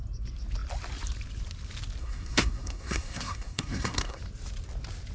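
Footsteps and rustling through grass and weeds on a ditch bank: irregular crunches and swishes, over a steady low rumble.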